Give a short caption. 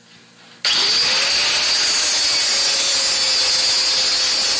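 Handheld power tool cutting a fuel-gauge sending unit to length.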